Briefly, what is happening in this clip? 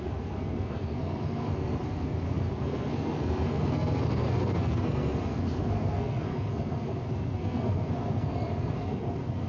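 Cummins ISL9 diesel engine of a NABI 40-foot transit bus running under way, heard from the rear seat with the radiator fan on.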